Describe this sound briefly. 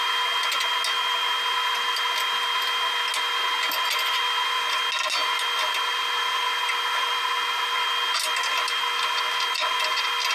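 Metal clamps and a stainless steel exhaust pipe knocked and clinked against a steel fixture table while being clamped down.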